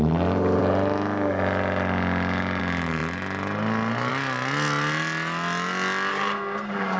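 Mazda2 B-Spec race car's 1.5-litre four-cylinder engine, fitted with a cat-back exhaust, accelerating hard away. The engine note climbs, drops at a gear change about three seconds in, then climbs again before falling away near the end.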